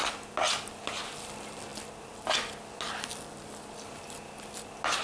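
Plastic bench scraper scraping and knocking on a wooden cutting board while gathering and folding soft, sticky sweet-bread dough: about six short, unevenly spaced scrapes and taps.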